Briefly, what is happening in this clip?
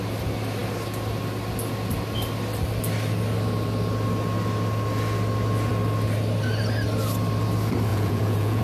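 Steady low hum of an electric fan running in a small room, with a few faint clicks and knocks.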